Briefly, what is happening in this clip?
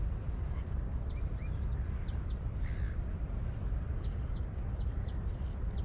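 A steady low rumble of outdoor ambience.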